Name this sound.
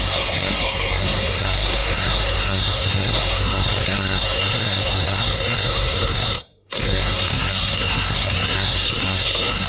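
impact wrench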